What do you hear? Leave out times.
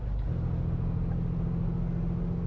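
Semi-truck engine running under way, heard from inside the Kenworth T680's cab.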